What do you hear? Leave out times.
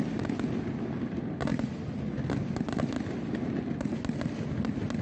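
Aerial fireworks display: a continuous run of shell bursts and bangs over a steady low rumble.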